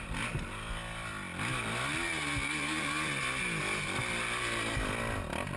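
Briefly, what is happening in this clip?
Four-stroke single-cylinder dirt bike engine revving hard on a steep, loose hill climb, the rear wheel spinning and throwing dirt.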